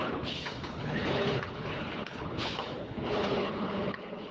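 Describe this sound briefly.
Automatic flatbed screen-printing machine running, its squeegee carriage sweeping across the screen.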